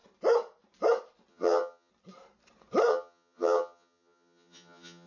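English Labrador retriever barking repeatedly: six loud, short barks about two-thirds of a second apart, with a softer bark in a brief gap midway.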